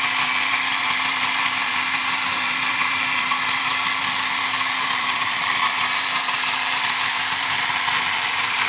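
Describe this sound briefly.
Toy desktop robot vacuum running: its small 3-volt motor spins the fan up through a gear train with a steady, high whirr and a constant low hum underneath. The robot drives across the table the whole time.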